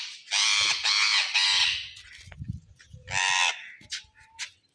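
Young green parakeet squawking harshly while held in a hand, with about four rasping screeches in the first two seconds and another about three and a half seconds in.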